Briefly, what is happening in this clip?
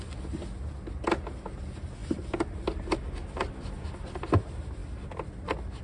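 Hands handling plastic and metal parts at the air filter box of a Yamaha YBR 125 motorcycle: scattered light clicks and knocks.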